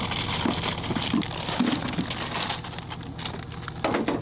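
Dense crackling and rustling, the kind made by a camera microphone handled and rubbed at close range, over a steady low hum of an idling vehicle.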